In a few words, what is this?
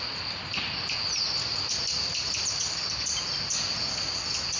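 insects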